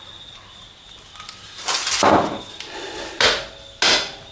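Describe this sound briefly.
Hammer tapping the rear axle bolt of a Honda CB125E through the wheel hub to seat it: five sharp metallic strikes with a short ring.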